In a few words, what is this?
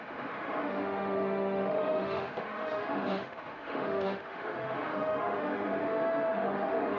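stick blender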